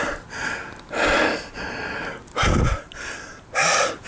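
A man panting heavily, out of breath from climbing a steep uphill path: loud breaths in and out about once a second, the one near three seconds in the loudest.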